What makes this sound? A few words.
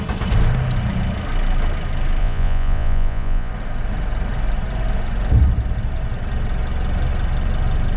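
car engine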